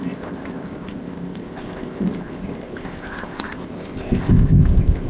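A steady low hum under open-air noise, with a few faint clicks, and a short low rumble of wind buffeting the camera microphone about four seconds in.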